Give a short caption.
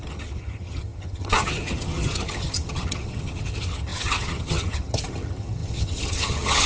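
Thin plastic sheeting, cut from a paddling pool, rustling and crinkling as it is handled over a print on card. It comes in short bouts.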